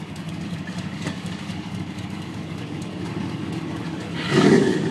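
Twin-turbocharged built 421 V8 in a GMC Sonoma pickup idling steadily, with a short loud burst about four and a half seconds in.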